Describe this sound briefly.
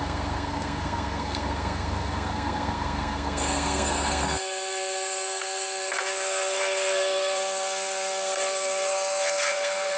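Daewoo G20SC LPG forklift engine idling.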